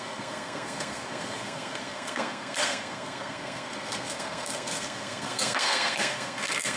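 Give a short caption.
Hands opening a cardboard shipping box and pulling out a boxed laptop: rustling, scraping and knocks of cardboard and packing.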